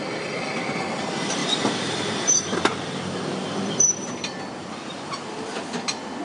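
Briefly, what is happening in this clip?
Sapporo streetcar rolling slowly past over track switches, its wheels knocking over the rail joints and points, with a few short high-pitched wheel squeals.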